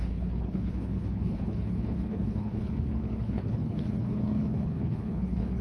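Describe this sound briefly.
Solaris Urbino 18 III articulated city bus engine idling steadily while the bus stands at a stop, its pitch wavering slightly now and then.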